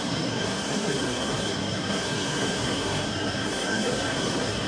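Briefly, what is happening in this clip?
UV flatbed printer running while it prints on leather: a steady mechanical whir with a couple of steady tones.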